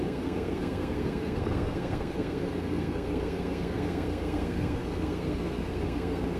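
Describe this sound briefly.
Cummins ISC 8.3-litre diesel engine of a Nova Bus RTS transit bus running under way.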